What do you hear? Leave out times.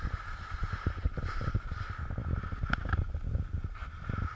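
Wind buffeting a skier's action-camera microphone.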